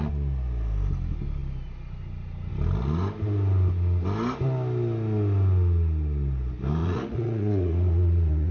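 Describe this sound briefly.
2014 Mercedes-Benz CLA 250's turbocharged 2.0-litre four-cylinder.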